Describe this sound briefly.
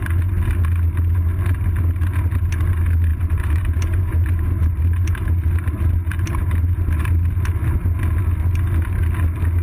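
Loud, steady low rumble of wind and road vibration on a seat-post-mounted GoPro Hero 2 camera on a moving bicycle, with scattered faint ticks.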